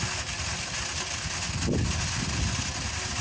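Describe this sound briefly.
Automatic fish feeder running: a Texas Hunter Pro Series spin feeder's motor flings pellets across the pond surface as a steady hiss that starts suddenly.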